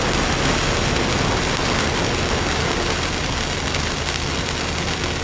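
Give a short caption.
Indoor fireworks fizzing and sizzling on a metal tray.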